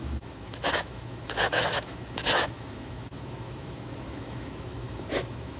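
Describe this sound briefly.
Pencil scratching on paper in short, quick strokes that come in clusters with pauses between.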